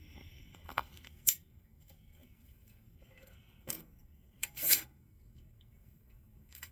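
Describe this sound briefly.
Metal and plastic hard-drive caddies being pulled out of and pushed back into a server tower's drive bays: scattered clicks, clacks and rattles.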